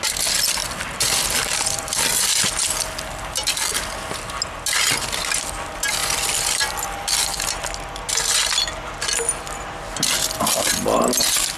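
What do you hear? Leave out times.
A hand digging tool chopping and scraping through dirt packed with old glass bottles and shards: a run of irregular strokes with glass clinking and rattling in the soil.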